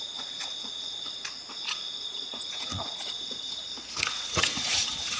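Insects chirring steadily and high-pitched in the background, with soft clicks and smacks of a person eating with their fingers; a louder rustle about three and a half seconds in.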